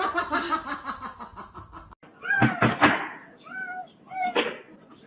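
A drawn-out sound with many harmonics falls slowly in pitch for about two seconds. Then two sharp knocks come, a cat pawing against a glass patio door, and the locked-out cat meows three times in short calls.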